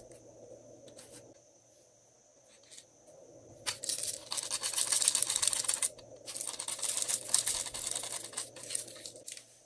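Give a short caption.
Small plastic pencil-sharpener toys being handled over trays of slime: several short scratchy bursts of plastic rubbing and rattling, with scattered clicks and light knocks in between.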